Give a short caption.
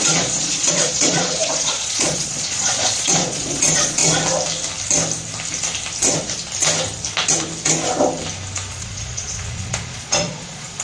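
Oil sizzling steadily in a steel kadai on a gas stove.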